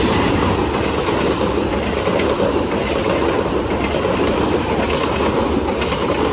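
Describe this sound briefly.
KAI CC201 diesel-electric locomotive and its passenger coaches passing close by at speed without stopping.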